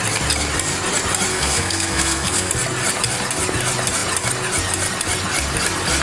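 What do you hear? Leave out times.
Wire whisk beating rapidly against a metal saucepan, a continuous scraping and clicking, as a yogurt sauce thickened with flour and tahini is stirred constantly over the heat to keep it from lumping or splitting.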